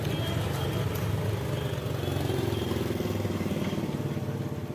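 A motorcycle engine running, growing a little louder around the middle and then fading.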